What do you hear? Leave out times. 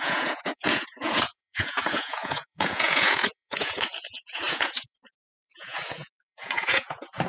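Cardboard shipping box being pulled open by hand: its flaps scraping and tearing in many short, irregular bursts.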